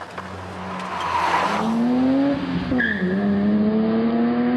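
Car pulling away hard, with a rush of tyre noise as it sets off. The engine revs up, drops at a gear change about three seconds in, then revs up again.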